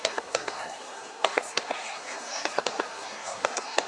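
Fireworks going off: a string of sharp, irregular bangs and cracks, the loudest about one and a half seconds in, with people's voices underneath.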